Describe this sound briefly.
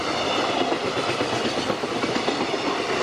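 A level-crossing warning bell rings in a steady beat.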